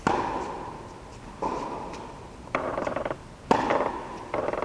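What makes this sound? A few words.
tennis racket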